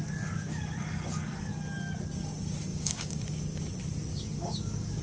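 A rooster crowing faintly, over a steady low hum, with a single sharp click about two and a half seconds in.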